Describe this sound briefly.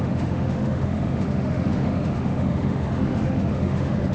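A 2002 Blue Bird CS transit bus's Cummins ISC six-cylinder diesel engine running steadily, heard from inside the passenger cabin.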